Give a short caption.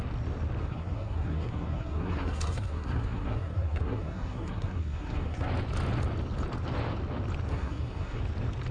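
Heavy wind rumble on a bike-mounted camera's microphone as a mountain bike descends fast over a dirt and leaf-covered forest trail, with tyre noise and scattered clicks and rattles from the bike over bumps.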